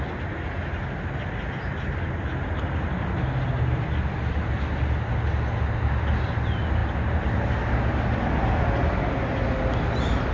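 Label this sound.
ambient rumble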